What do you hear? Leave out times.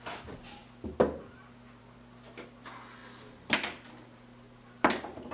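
A series of knocks and clatters of small objects being handled and set down on a wooden dresser top.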